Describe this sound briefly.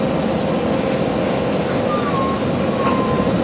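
Heavy asphalt-paving machinery running steadily: a continuous diesel and hydraulic drone with a faint high whine.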